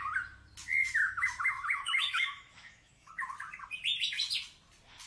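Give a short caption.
White-rumped shama (murai batu) singing a varied run of phrases: fast trills, sliding notes and quick strings of repeated notes, broken by a few short pauses.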